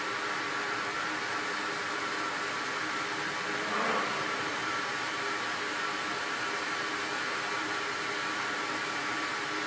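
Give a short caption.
Steady blowing hiss of a hot air rework station, with a few steady tones in it, heating the power-phase components of an EVGA GTX 970 graphics card to swap a MOSFET driver.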